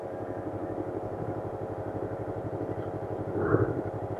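Yamaha MT-25's 250 cc parallel-twin engine idling steadily, with a short louder sound about three and a half seconds in.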